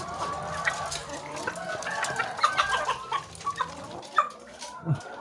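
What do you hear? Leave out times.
Caged laying hens clucking, many overlapping calls from several birds at once, with sharp clicks of beaks pecking feed from a metal trough.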